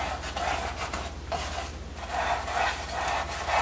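Small brush dragging ultramarine blue oil paint across a stretched canvas, a few soft scratchy strokes.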